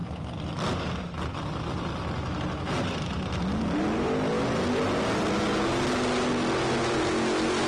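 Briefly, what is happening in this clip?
Drag-racing Camaro's engine revving up on the starting line.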